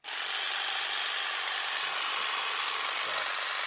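Ryobi 18V brushless cordless jigsaw switching on about a quarter second in and running steadily with no load, its blade stroking freely in the air at the low speed setting with the trigger locked on.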